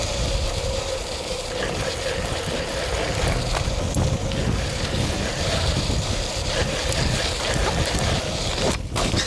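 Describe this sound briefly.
Wind buffeting the camera microphone over the rough, uneven rumble of mountain bike tyres rolling on a dirt and gravel trail.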